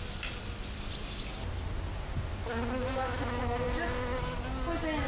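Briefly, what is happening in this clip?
Honeybees buzzing while foraging at flowers.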